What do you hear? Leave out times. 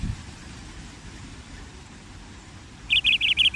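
Small birds chirping, with a few short chirps early on over a low rumble.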